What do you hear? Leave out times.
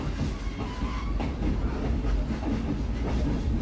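Caboose rolling along the track, heard from its cupola: a steady rumble of wheels on rail and a rattling car body, with irregular clicks as the wheels cross rail joints.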